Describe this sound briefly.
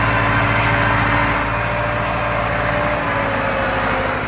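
Same Argon 80 tractor's diesel engine running, with its level and pitch shifting several times.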